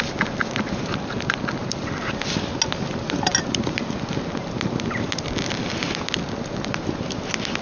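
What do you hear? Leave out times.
Wood campfire crackling, with irregular sharp pops scattered over a steady low rush of background noise.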